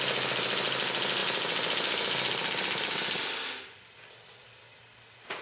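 KWA MP7A1 gas-blowback airsoft submachine gun firing a long full-auto burst, a rapid even clatter of the bolt cycling, fired to use up the gas left in the magazine in the cold. The burst tapers off about three and a half seconds in, and a single sharp click comes near the end.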